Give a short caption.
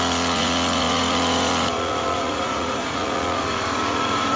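Small engine of a backpack power sprayer running steadily at constant speed while spraying disinfectant.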